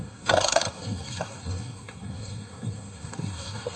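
Shallow muddy water sloshing and splashing as a bamboo fish trap is worked by hand, with one louder splash about half a second in.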